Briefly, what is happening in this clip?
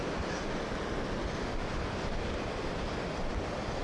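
Wind buffeting the camera's microphone: a steady rushing noise with a gusty, fluctuating low rumble.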